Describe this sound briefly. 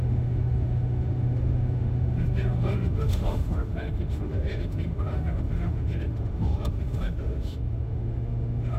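Inside a moving car: a steady low rumble of tyres and engine at road speed. Faint, indistinct talking comes through over it a few times.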